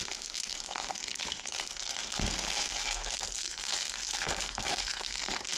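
Thin plastic shrink-wrap being peeled and crumpled off a DVD case, a continuous crinkling and crackling. It is interrupted by a dull bump about two and a half seconds in and another about four and a half seconds in.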